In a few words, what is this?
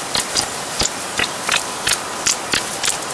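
ticking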